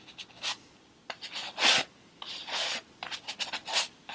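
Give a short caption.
Paintbrush strokes on a stretched canvas.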